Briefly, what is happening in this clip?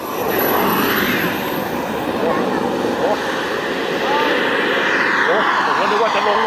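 Radio-controlled model airplane flying a fast low pass.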